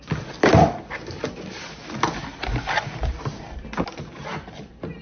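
Cardboard drinks case being torn open, with one loud sharp rip about a second in, followed by rustling of the cardboard and small knocks as plastic bottles are pulled out.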